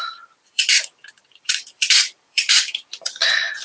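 A handful of short, soft rustles and scuffs of a hand handling a sheet of wet mixed-media paper on a cutting mat, with a slightly longer rustle near the end.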